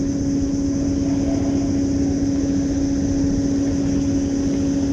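Steady mechanical hum of a motor, one constant tone that does not change, over a low rumble of wind and water.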